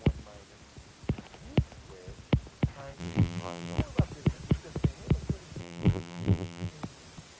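Stylus tapping and clicking on an iPad's glass screen while handwriting, an irregular run of sharp ticks, a few every second.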